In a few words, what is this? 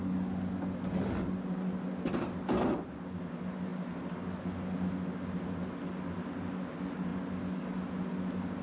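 hum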